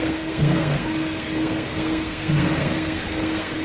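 Commercial chicken pressure fryer running with its lid closed: a steady mechanical hum with a short, louder low pulse about every two seconds.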